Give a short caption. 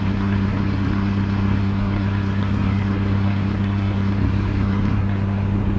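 An engine running steadily at idle, a constant low hum.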